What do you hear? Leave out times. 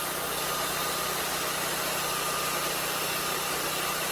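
Lucas swingblade sawmill running steadily, its engine driving the circular blade while the carriage is pushed slowly along a cut through the log. The running is even throughout, with a thin steady whine above the engine.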